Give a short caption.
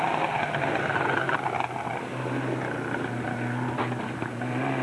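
Rally car engine running hard, its pitch climbing and dropping repeatedly as the driver works the throttle and gears, over a hiss of tyres on loose dirt.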